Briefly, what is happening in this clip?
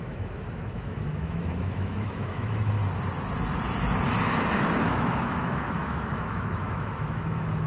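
Street traffic: a car passes close by.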